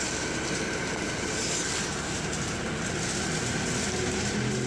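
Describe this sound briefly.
Steady running noise inside a moving bus: engine and road rumble with scattered light rattles.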